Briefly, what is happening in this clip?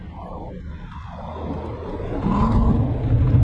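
Wind rumbling on the microphone with road and traffic noise during an outdoor scooter ride, growing steadily louder.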